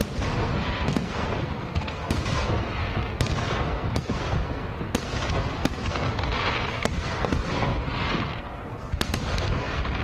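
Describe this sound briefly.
Aerial firework shells bursting in quick succession: deep booms and sharp cracks over a continuous rumble.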